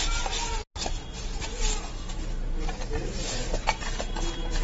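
Fingers rubbing ghee around the inside of an aluminium cake tin: an irregular scraping rub with scattered light metallic knocks as the tin is turned in the hand. The audio cuts out for an instant just under a second in.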